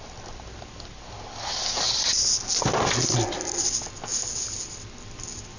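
Tissue paper rustling and crinkling as it is lifted out of a shoebox and moved aside, with one sharp tap about three seconds in.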